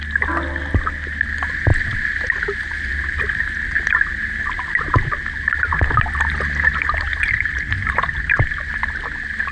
lake Kertuoja, Lithuania, underwater
hydrophone...the las recording of one of JrF hydrophones - it broke during the session